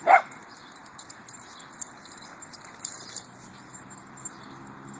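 A dog barks once, sharply, just after the start. Scattered light clicks and rattles follow for a few seconds.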